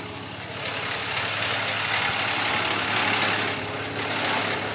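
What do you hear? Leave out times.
Truck engine idling steadily, with rustling from handling.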